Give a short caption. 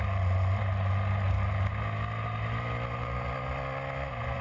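Snowmobile engine running at speed, its pitch rising and falling with the throttle.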